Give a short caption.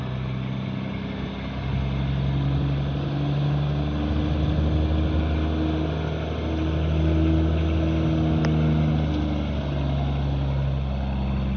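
1997 Peterbilt 378 truck tractor's diesel engine running as the truck drives slowly. The engine pitch rises and drops in steps.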